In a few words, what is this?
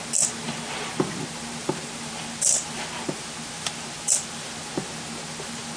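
cutting tool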